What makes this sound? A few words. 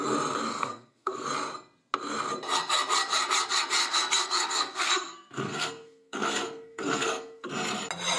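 file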